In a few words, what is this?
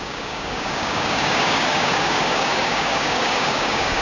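car wash dryer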